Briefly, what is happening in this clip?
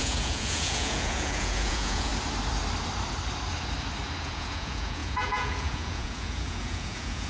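Street traffic on a wet, slushy road: a steady wash of tyre noise with a low engine rumble.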